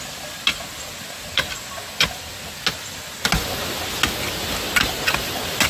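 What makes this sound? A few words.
hand tool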